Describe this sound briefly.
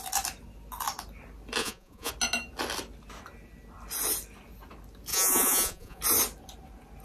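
Eating ramyeon: metal chopsticks and spoon clicking against bowls and the pot, with short rubbing, chewing and breathy mouth noises.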